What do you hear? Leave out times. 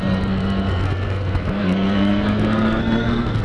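Motorcycle engine heard from the rider's seat, its revs repeatedly climbing and dropping back as the throttle is opened and closed in slow traffic.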